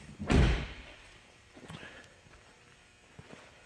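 The front passenger door of a 2012 Mercedes ML350 being shut: one solid thud about half a second in, then only faint small noises.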